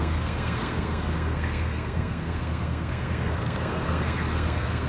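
Ocean surf breaking and washing over jetty rocks, with wind buffeting the microphone in a steady low rumble.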